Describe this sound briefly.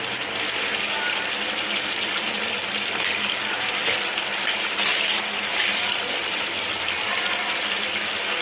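Mutton curry simmering in a pan, its watery gravy bubbling and sizzling steadily with small crackles.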